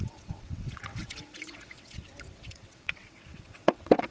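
Wet squelching and dribbling of mud and water as hands rub the mud off a clam's shell, with two sharp clicks near the end.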